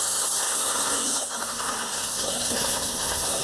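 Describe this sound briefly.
Electric drill running with a wooden knob spinning in its chuck as it is shaped with a hand tool.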